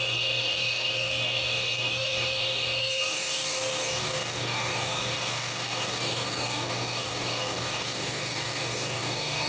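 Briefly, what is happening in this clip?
Table saw running with a steady whine while its blade cuts through a block of spalted maple, fed along the fence in several passes; the cutting noise changes each time a pass starts or ends.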